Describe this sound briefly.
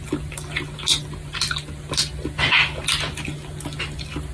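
A person chewing and biting into a firm handmade chicken meatball.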